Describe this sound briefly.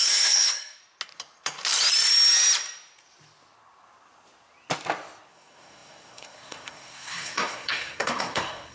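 Cordless power driver spinning the cylinder head bolts out of a Briggs & Stratton 5 hp engine in about ten short runs, each beginning with a rising whine.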